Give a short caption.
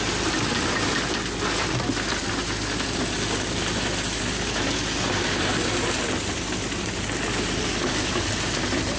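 Concrete pump running steadily while wet concrete pours from its hose into foundation formwork, a continuous rushing noise with a low machine hum beneath it.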